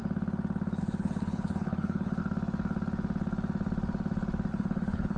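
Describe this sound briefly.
A small engine running at a steady speed with a fast, even chugging beat that does not change.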